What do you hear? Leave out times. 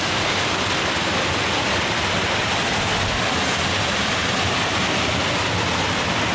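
Small stepped waterfall cascading over rocks: a steady, even rush of falling water.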